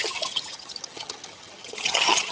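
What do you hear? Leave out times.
Water splashing, sloshing and trickling in irregular bursts as hands wash whole plucked chickens in a large aluminium pot of water.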